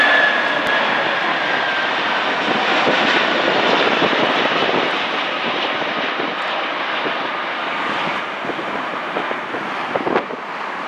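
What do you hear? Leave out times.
A McDonnell Douglas MD-11F trijet on final approach.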